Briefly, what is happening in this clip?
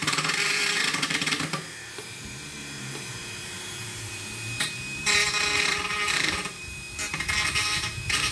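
Dremel 4000 rotary tool spinning an orange grinding stone against the rusty metal clock case, a high whine that swells and eases in bouts as the stone bears on the metal, grinding off rust.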